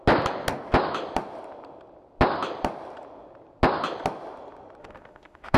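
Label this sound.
gunshot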